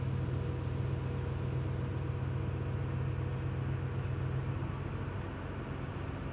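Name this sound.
truck engine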